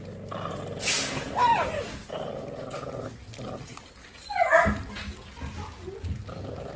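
Puppies growling as they fight over and chew raw meat, with short yelps at about one and a half seconds in and again at about four and a half seconds in.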